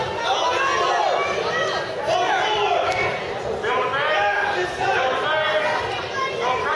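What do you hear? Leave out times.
Spectators and coaches in a gymnasium shouting and talking over one another during a wrestling bout, several voices at once.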